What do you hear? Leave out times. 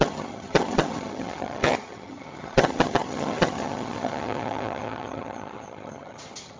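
Primed Pyrotechnics 1.3G barrage cakes (Aces High, Snake Eyes, Joker's Wild) firing in quick succession: rapid sharp bangs of shots launching and bursting, with crackle between them.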